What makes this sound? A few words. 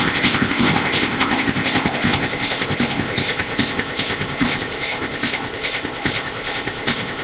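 engine starter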